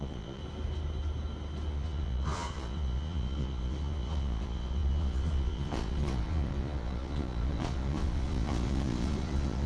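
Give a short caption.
Train running through a station and slowing.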